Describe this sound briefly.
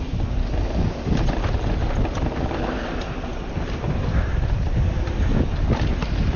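Wind buffeting the microphone on a fast mountain-bike descent, with the tyres rolling over a dry dirt trail and scattered knocks and clicks from the bike over bumps.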